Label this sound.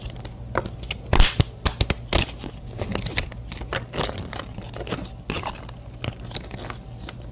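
cards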